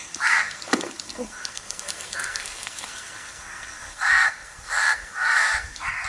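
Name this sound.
bird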